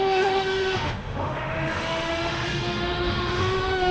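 WLToys WL912-A RC speed boat's 390 brushed electric motor running at full throttle on a 2S LiPo: a steady high whine that dips briefly a little after a second in, then carries on at a slightly lower pitch.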